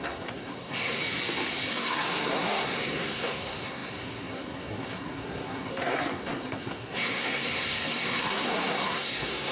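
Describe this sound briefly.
Six-head boring machine working wooden panels in repeated cycles.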